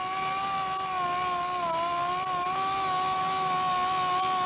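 Hyphone HY1949 pneumatic vertical multi-function tool with a cut-off wheel, cutting through a metal rod: a steady high whine over a hiss. The pitch dips briefly about two seconds in as the wheel bites.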